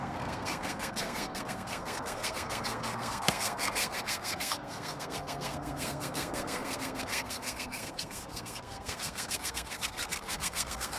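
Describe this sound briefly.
Sandpaper rubbed by hand in rapid back-and-forth strokes around the edges of a van's rear brake-light opening, on the painted steel body.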